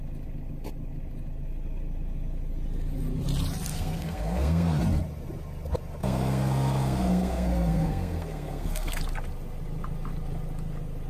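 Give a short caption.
A few light clicks of a plastic box being handled.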